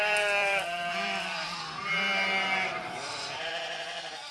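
Sheep and lambs bleating: about four long calls one after another, some overlapping.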